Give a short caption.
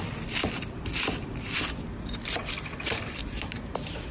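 Knife slicing through a red bell pepper onto a cutting board: a string of sharp, irregular cuts, some coming in quick runs.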